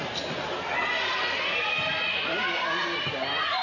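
A volleyball being struck and hitting the court in a gym, a few sharp hits during play, amid players' and spectators' shouting voices.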